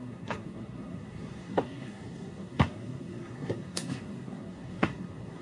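A handful of sharp, short taps and knocks, about six at irregular intervals, the loudest a little before the middle, over a steady low hum.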